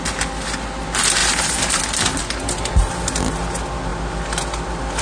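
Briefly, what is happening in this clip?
Plastic marshmallow bag crinkling as it is handled, in two spells.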